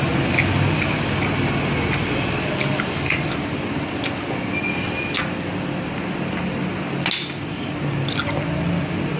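Close-up eating sounds: wet chewing and squishing, broken by sharp clicks as green mussel shells are handled and pried open. There are about six separate clicks, the loudest a quick double click about seven seconds in.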